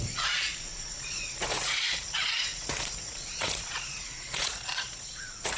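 Outdoor ambience: a steady high insect chirring, with about a dozen short rustles and clicks scattered through it.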